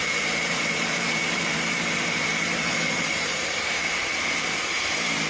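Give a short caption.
An electric motor running steadily and loudly, with a faint high whine.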